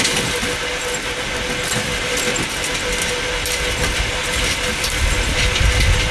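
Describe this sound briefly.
Homemade motorised rail vehicle rolling along an old, weed-grown railway track.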